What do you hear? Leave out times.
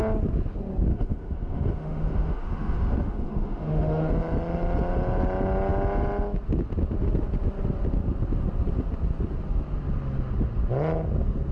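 Nissan 370Z's 3.7-litre V6 heard at the tailpipe through a Cobra Sport centre and rear section exhaust.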